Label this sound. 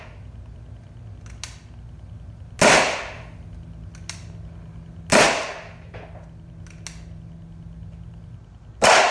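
BB pistol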